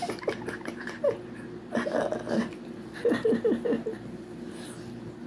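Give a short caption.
Small dog grunting and snorting in play while mouthing a hand, in several short bursts with breathy snuffles between.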